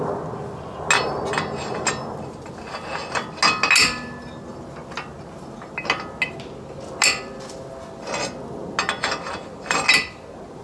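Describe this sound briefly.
20 mm hub spacer being worked onto a car's front wheel-hub studs against the brake rotor, giving scattered sharp metallic clinks and knocks.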